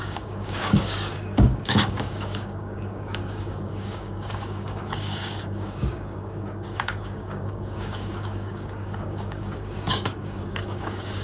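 Soft swishes and rustling of fabric and thread being handled during hand stitching, with a few light knocks, the loudest about one and a half seconds in. A low steady hum lies underneath.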